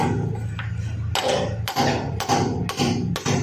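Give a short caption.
Hammer blows on a steel drift, driving a 6204 ball bearing into the crankshaft end of a Mahindra 265 DI tractor engine.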